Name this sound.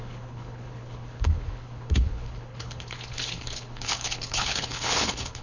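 card pack wrapper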